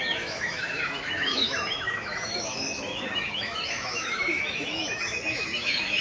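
Several caged white-rumped shamas singing at once: dense, overlapping fast phrases of whistles and chattering notes.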